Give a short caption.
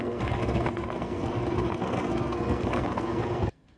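Electric hand mixer running, its beaters whipping instant coffee and sugar into foam in a glass bowl.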